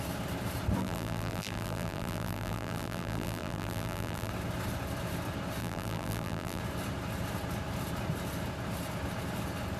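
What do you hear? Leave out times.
Tadano truck crane's diesel engine running steadily at low revs.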